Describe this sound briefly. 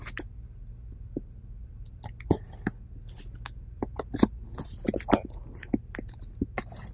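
A knife cutting through the packing tape and cardboard of a shipping box, giving scattered crackles, snaps and short scrapes.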